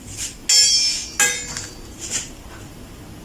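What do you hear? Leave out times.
A metal knife and a metal serving spatula clink and scrape against a glass baking dish while cutting through and lifting out a baked casserole. The sound is a string of short, irregular clinks and scrapes, sometimes several in quick succession, with pauses between them.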